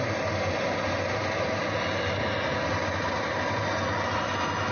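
A steady, loud mechanical whirring noise with a low hum underneath, unchanging throughout.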